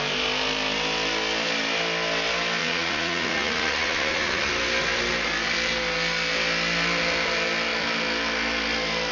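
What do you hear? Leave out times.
Pickup truck engine run hard at high revs while pulling a weight-transfer sled, its pitch climbing and dropping in repeated steps.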